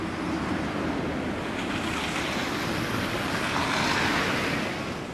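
Street traffic on a slushy road: the hiss of a passing vehicle swells to a peak about three and a half seconds in and fades again, with a short thump just at the end.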